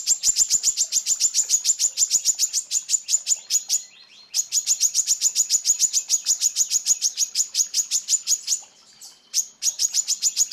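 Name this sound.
sunbird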